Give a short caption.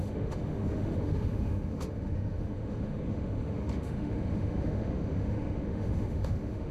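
Steady road noise of a car driving on a dirt road: engine and tyres on the unpaved surface, heard from inside, with a few faint clicks or rattles.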